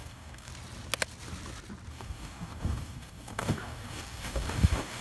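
Rummaging through trash bags in a dumpster: plastic bags rustling and crinkling as a hand digs down, with two sharp clicks close together about a second in and scattered small knocks.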